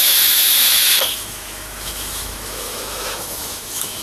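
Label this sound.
vape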